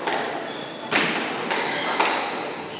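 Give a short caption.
Squash doubles rally: the ball cracks off rackets and the court walls in a quick, irregular series of sharp knocks, each with a short echo.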